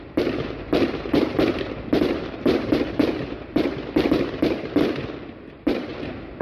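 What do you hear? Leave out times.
Aerial fireworks display.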